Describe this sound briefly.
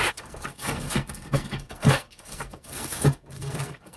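A sheet of small neodymium magnet spheres being folded and pressed by hand around a ball: irregular clicking, rattling and crackling as the spheres snap together and shift against each other, in busy flurries with short pauses between.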